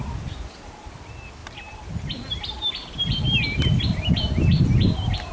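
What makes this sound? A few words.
bird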